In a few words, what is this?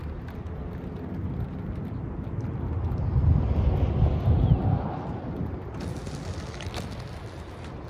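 wind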